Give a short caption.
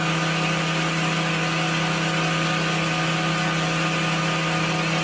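Electric woodworking jointer running with a steady, constant-pitch motor hum while boards are fed across its cutterhead, adding a hissing cutting noise.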